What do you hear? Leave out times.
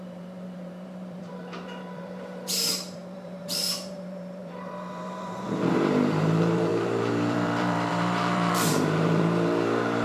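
Small electric motors of a homemade matchstick-lighting machine: a low steady hum with two short whirs.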